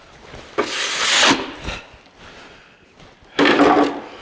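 Yellow plastic snow shovel scraping through packed snow on a concrete floor: one long scrape about a second in, then a second, shorter scrape about three and a half seconds in.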